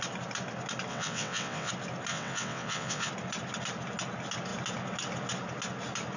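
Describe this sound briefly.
Former LIRR MP15AC and GP38 diesel-electric locomotives idling together, their EMD two-stroke diesels making a rhythmic clatter.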